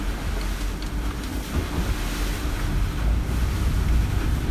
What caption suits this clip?
Soundscapes > Other
Boat Ride, Chao Phraya River, Bangkok, Thailand (Feb 22, 2019)
Soundscape from inside a taxi boat on the Chao Phraya River. Includes water movement, boat motor hum, and distant city noise.